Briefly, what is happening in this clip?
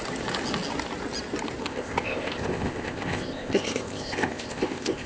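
Mobility scooter rolling along a wooden pier deck, its wheels rattling and clicking over the plank joints.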